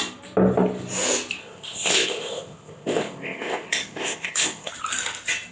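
A mug knocks down onto the table about half a second in, then close-up eating sounds follow: chewing, mouth clicks and crunches, with small clinks from the steel plate.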